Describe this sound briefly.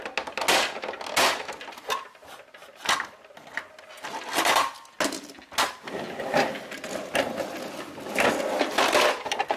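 Irregular clattering and clicking of hard objects knocking together, in bursts, with short pauses.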